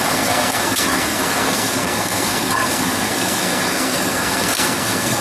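Cleaver and knife cutting fish on a wooden chopping block, with two sharp knocks about a second in and near the end. Under them runs a steady background hum and noise.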